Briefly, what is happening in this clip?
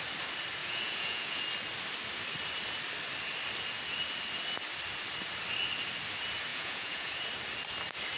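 Steady, high-pitched drone of forest insects.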